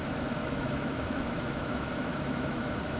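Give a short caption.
Steady background hum with a faint hiss, held at one level with no changes or distinct events: room tone.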